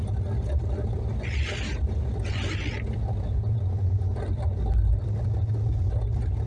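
Steady low rumble of a Mercedes-Benz car driving on a snow-covered road, heard from inside the cabin. Two pairs of short hissing sweeps, about a second apart, come early and again near the end.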